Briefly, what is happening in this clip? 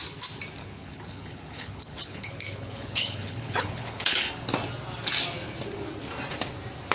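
Irregular metallic clinks and knocks of a steel shaft and reel fittings being handled and seated on a plastic-film printing machine's rewinding stand, over a steady low hum.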